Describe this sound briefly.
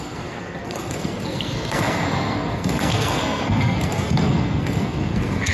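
Badminton rally.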